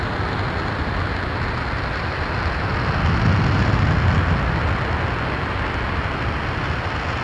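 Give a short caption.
RS-25 liquid-hydrogen/liquid-oxygen rocket engine in a sustained hot fire.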